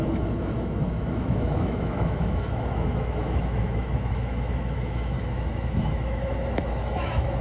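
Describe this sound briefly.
Sotetsu 20000 series electric train running on the rails, heard from the driver's cab.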